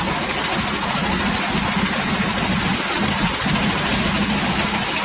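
Engine of a concrete mixer and lift hoist running steadily.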